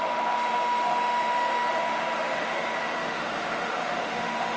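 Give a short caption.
Hand-held hair dryer blowing steadily, a whine running over the rush of air, aimed at the frame's fresh top coat of paint to dry it and bring out the crackle glaze.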